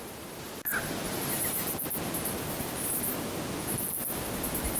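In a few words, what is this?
cricket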